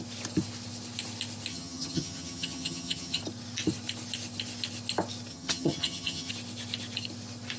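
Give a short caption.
Wooden rolling pin rolling out paratha dough on a silicone mat.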